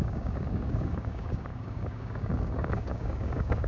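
Steady low rumble of a car driving along a road, with wind buffeting the microphone.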